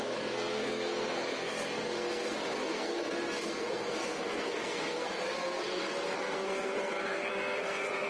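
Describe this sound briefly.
A passing train's diesel units and yellow passenger cars rolling by on the rails, a steady rumble of wheels on track.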